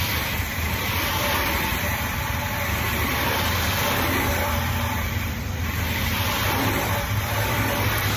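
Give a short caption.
Water spraying from a hose onto a car's headlight and front bumper.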